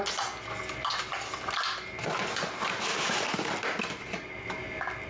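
Kitchen handling sounds: irregular clicks, clatters and rustles as plastic cups and food packaging are handled, with a longer rustle in the middle and a sharp clatter near the end.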